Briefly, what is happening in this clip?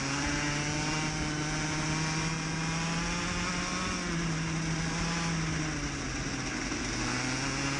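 Cadet kart engine heard close up from onboard, revving up along the straights and dropping sharply as the driver lifts for corners, several times over, with a steady hiss from the wet track underneath.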